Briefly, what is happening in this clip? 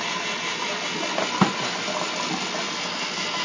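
Homemade auger fish feeder running.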